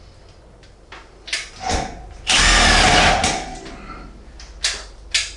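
A power drill runs in one short burst of about a second, with a few sharp clicks just before and after it.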